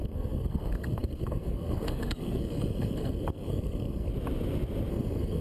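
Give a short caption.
Loud, steady rush of airflow buffeting the glider-mounted microphone, mixed with the drone of the tow aircraft's engine during a hang-glider aerotow take-off and climb.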